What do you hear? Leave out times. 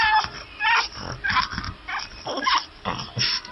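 A 15-day-old pug puppy crying.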